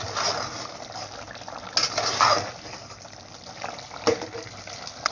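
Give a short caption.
Chicken liver in tomato liquid sizzling in an aluminium pot while a metal spoon stirs it. The spoon scrapes and clinks against the pot several times over a steady frying hiss as the liquid cooks down.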